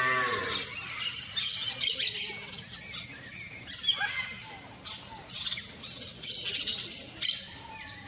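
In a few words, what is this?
cow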